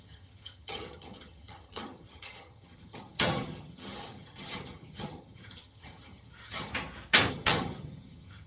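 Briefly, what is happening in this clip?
Galvanized sheet-metal duct parts clanking and rattling as they are handled and fitted together: irregular metallic knocks and scrapes, with a few sharp bangs scattered through.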